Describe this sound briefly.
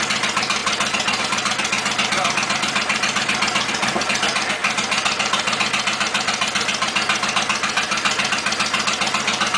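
Cruiser motorcycle with long chrome drag pipes idling loudly and steadily, with a fast even pulse.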